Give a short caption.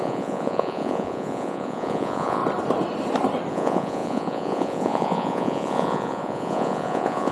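Skateboard wheels rolling steadily over stone paving slabs, a continuous rumble with many small clicks.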